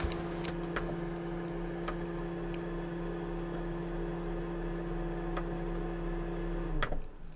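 Van fridge's compressor humming steadily, then cutting off abruptly near the end with a short knock.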